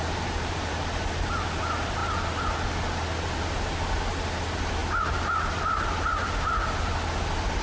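A bird calling in two runs of short, repeated notes at about three a second: a faint run of four, then a louder run of five a few seconds later.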